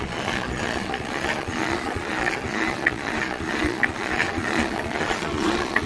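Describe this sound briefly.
Steam-powered, belt-driven drag saw running, its spur gears and crank mechanism clattering in a steady, even rhythm.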